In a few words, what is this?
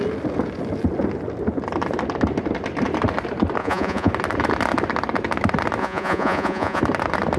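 fireworks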